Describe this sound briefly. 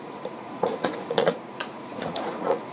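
Scissors cutting open a cardboard package: a string of about nine sharp snips and clicks at uneven intervals, some close together.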